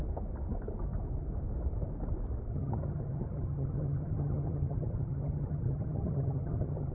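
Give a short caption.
Underwater ambience: a steady, muffled, low rumbling wash of water.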